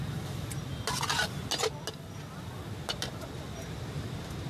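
Metal spatula clanking and scraping against a steel wok during stir-frying: a quick cluster of strikes in the first two seconds and a couple more about three seconds in, over a steady low rushing noise.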